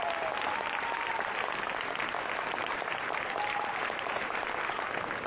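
Audience applauding: dense, fast clapping at a steady level that stops abruptly at the end.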